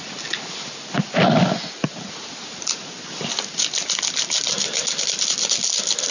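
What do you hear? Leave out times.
Roll of Smarties candy tablets being crushed to powder inside its cellophane wrapper.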